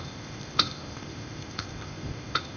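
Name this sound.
hand tool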